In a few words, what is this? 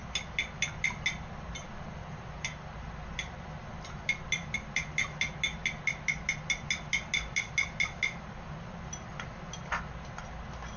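fork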